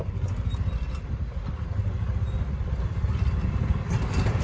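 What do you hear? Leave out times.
Golf cart driving along a paved cart path.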